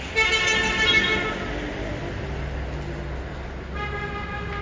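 Vehicle horns honking twice in street traffic, a longer steady blast and then a shorter one, over a low, steady traffic rumble.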